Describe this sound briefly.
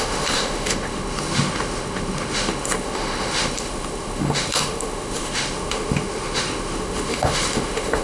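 A man chewing a mouthful of kebab meat: quiet mouth clicks and smacks.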